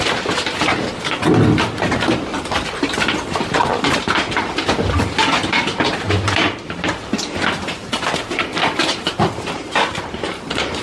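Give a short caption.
Goat kids moving about in a straw-bedded wooden shed: steady rustling and small clicks.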